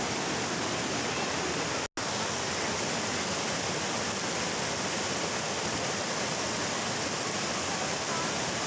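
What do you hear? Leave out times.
Waterfall water rushing and splashing down a rock cascade in a loud, steady rush.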